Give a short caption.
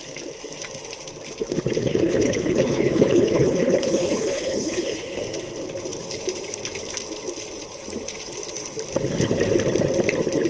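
Scuba regulator breathing heard underwater.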